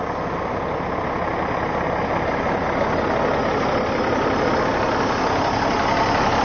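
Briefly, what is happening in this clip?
Heavy diesel truck driving slowly past close by.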